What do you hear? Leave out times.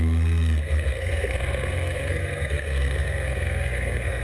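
Norton 750 Commando's parallel-twin engine pulling hard under load, heard from on the bike.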